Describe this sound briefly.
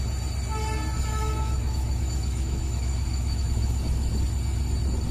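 WDP4D diesel-electric locomotive's two-stroke V16 diesel engine running hard under load as it notches up and accelerates the train away, a deep, steady throb heard from a coach behind, with track noise.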